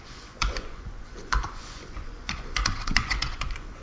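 Typing on a computer keyboard: a few scattered keystrokes, then a quicker run of key clicks from about two and a half seconds in.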